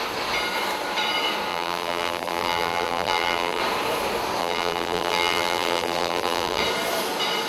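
Narrow-gauge Shay geared steam locomotive moving slowly, with a steady hiss of steam and running noise. Short, high, thin tones recur roughly every second.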